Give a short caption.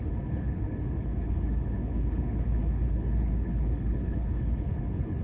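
Steady cabin noise of a jet airliner in cruise-level flight, heard from a window seat beside the wing: a loud, even rumble of turbofan engine and airflow, with a faint steady whine above it.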